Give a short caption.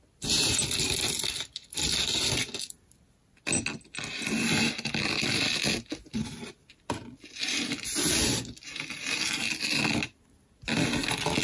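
Costume jewelry being handled and sorted out of a box.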